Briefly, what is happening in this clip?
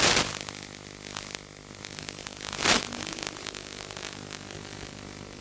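Radio static from an analog 5.8 GHz FPV video link.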